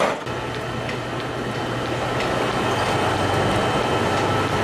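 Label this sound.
power hammer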